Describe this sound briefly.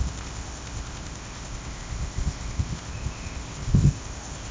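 Insects stridulating in the meadow grass: a continuous, very high-pitched, fast-pulsing buzz. Beneath it runs a low rumble.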